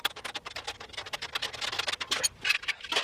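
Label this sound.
metal parts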